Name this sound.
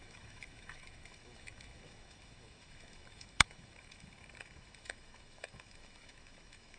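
water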